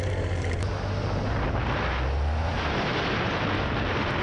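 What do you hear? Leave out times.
Yamaha T-MAX DX maxi-scooter's parallel-twin engine running under way.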